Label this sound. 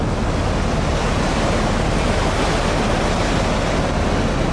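wind and waves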